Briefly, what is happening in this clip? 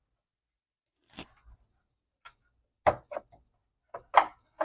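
Plastic coolant reservoir (degas bottle) of a 2001 Ford Taurus being pulled and worked up out of its mount: a series of irregular knocks and clunks.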